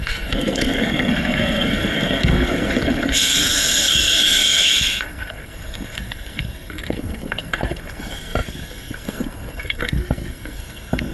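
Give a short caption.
Scuba diver breathing through a regulator underwater.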